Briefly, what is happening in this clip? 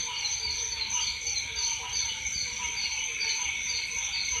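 Chorus of frogs and insects calling after rain: a steady high-pitched ringing and rapid pulsing trills, with many short overlapping lower calls repeating throughout.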